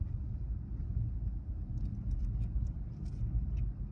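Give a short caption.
Steady low rumble of engine and tyre noise, heard from inside the cabin of a moving vehicle while driving along a street.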